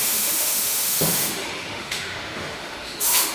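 A steady hiss, like escaping air or a spray, that cuts off suddenly about one and a half seconds in; a thump comes just before it stops, and a second short hiss follows near the end, with voices in the background.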